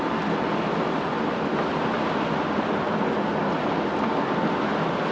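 Steady wash of wind and churning water with a faint low engine drone from tugboats pushing a large ship away from the pier.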